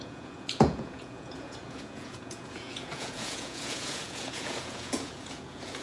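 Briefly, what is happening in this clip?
Close-miked eating sounds: wet chewing and squishing.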